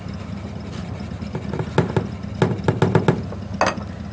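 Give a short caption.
Hand polishing of a chrome exhaust pipe with a damp cloth and polishing paste.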